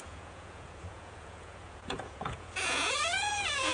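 Two sharp clicks of the teardrop trailer's door latch, then a drawn-out creaking squeak from the door hinges that rises and falls in pitch as the door swings open; the doors are very squeaky.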